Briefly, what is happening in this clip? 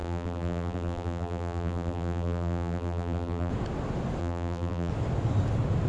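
Steady low rumbling wind noise on the microphone from the draft of overhead ceiling fans, swelling softly a few times.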